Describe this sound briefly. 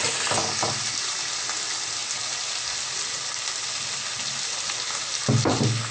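Sliced onions and potato pieces frying in oil in a non-stick kadai, a steady sizzling hiss, with a metal spatula scraping and knocking against the pan as they are stirred.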